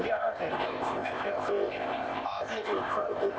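Speech only: a man talking without a break.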